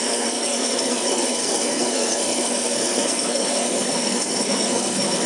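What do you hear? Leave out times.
Power tool working on exhaust piping, running steadily: an even, unbroken hiss with little low end.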